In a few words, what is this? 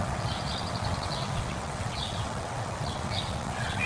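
bird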